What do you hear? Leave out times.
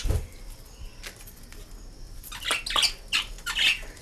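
Caged budgerigars fluttering their wings and calling in irregular bursts.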